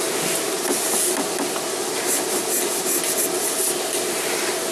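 Graphite pencil drawing short strokes on paper, faint and scratchy. A few light clicks come a little after a second in.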